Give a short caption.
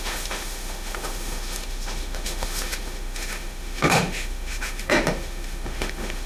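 Handling of a hard plastic carrying case: light clicks and taps.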